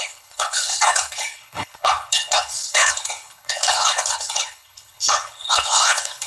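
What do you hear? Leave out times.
Metal spoon scraping and stirring minced meat around a metal pot in quick, uneven strokes, metal rubbing on metal, as the keema is browned with ginger-garlic paste.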